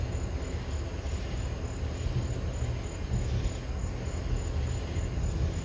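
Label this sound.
cricket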